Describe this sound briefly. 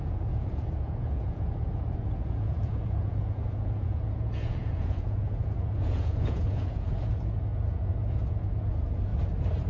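Scania N94UD OmniDekka double-decker bus under way, heard from the upper deck: a steady low rumble of diesel engine and road noise.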